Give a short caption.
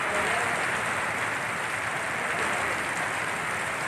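Very heavy monsoon downpour: a steady, dense hiss of rain falling on a flooded street.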